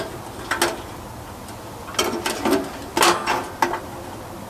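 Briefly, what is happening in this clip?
Irregular knocks, clunks and clatter as a compressed sawdust briquette log is set onto the grate of a Cyrus H+ camping wood stove over glowing embers.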